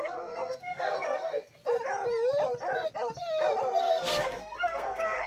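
Several hunting hounds baying and howling at once, in long wavering overlapping calls. There is a short sharp noise about four seconds in.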